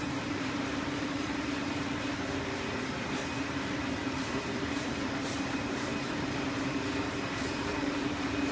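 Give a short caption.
Sheet-fed offset printing press running: a steady machine drone with a faint high whine and light clicks now and then.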